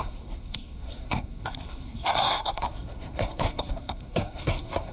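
Hard plastic clicks and knocks as a plastic air dam is worked onto a transmission cooler by gloved hands, with a short scraping rustle a little over two seconds in.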